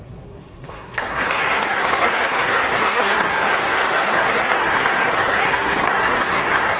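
Audience applauding, starting about a second in, holding steady and dying away near the end.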